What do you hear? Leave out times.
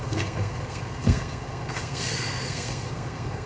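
Plastic Lego pieces handled on a wooden tabletop.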